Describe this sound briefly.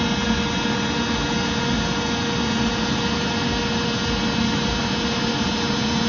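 Press brake's hydraulic pump motor running steadily: a humming drone with several steady tones.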